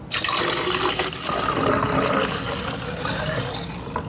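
Orange Hi-C poured in a steady stream from a paper fast-food cup into a tall plastic cup, filling it. The pour starts about a third of a second in.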